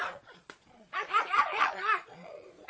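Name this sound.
dog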